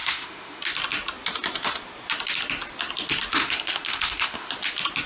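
Typing on a computer keyboard: rapid runs of key clicks in bursts, with two short pauses.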